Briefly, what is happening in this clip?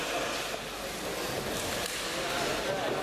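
Several people's voices talking and calling out at once in a sports hall, a steady mix of chatter with no single clear speaker.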